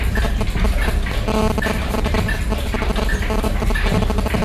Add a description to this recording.
Mr. Wunderlich has quite a small shop with a lot of clocks, all ticking. Three o'clock is anounced several times. Binaural recording.